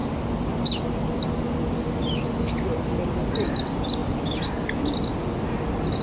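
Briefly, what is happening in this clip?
Birds chirping.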